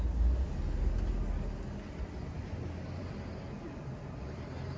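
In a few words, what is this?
traffic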